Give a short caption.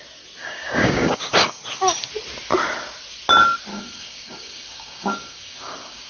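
Glass mugs handled on a table: a few soft knocks and scrapes.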